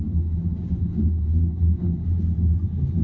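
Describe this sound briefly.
Steady low rumble of a tram-train running at speed, heard from inside the passenger cabin, with a faint steady high whine over it.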